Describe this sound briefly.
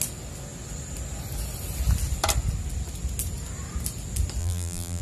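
Low rumble with scattered small clicks and rustles of handling noise.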